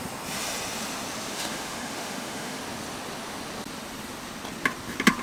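Steady hiss of prawns and chili peppers steaming and smoking in a pan over a fire. About four and a half seconds in come a few sharp knocks as a woven wicker basket lid is set over the pan.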